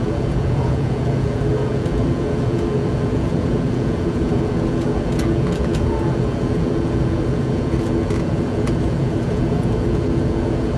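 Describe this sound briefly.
ATR 72-600's Pratt & Whitney PW127 turboprop engine and propeller running at taxi power, a steady droning hum with a low, even propeller tone, heard from inside the cabin.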